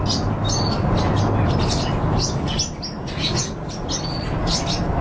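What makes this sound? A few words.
songbird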